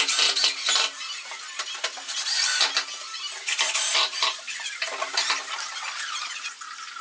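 Cordless drill running in about four short bursts against OSB board, with knocks and scraping between them; quieter from about six seconds in.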